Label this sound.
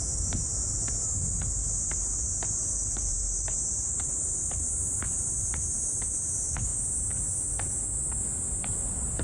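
cicadas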